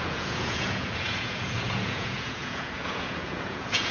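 Ice hockey arena ambience: a steady wash of skates scraping the ice and hall noise, with one sharp crack of the puck about three and a half seconds in.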